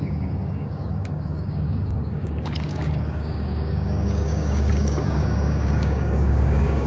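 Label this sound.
engine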